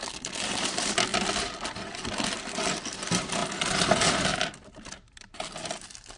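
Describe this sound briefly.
Clear plastic bag of LEGO pieces crinkling as it is handled and emptied, with the small plastic bricks clattering out onto the table.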